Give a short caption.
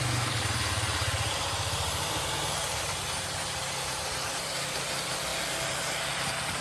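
Electric angle grinder with an abrasive disc grinding rust and old paint off a cast-iron gearbox housing: a steady grinding noise over a high motor whine that dips slightly now and then as the disc is pressed onto the metal.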